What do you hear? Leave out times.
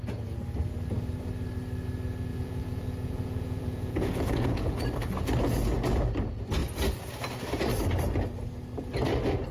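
McNeilus rear-loader garbage truck's engine idling steadily while recycling is dumped from a plastic wheeled cart into the rear hopper.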